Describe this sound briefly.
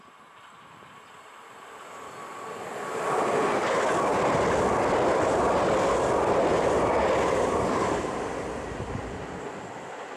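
Dutch electric passenger trains on the rails.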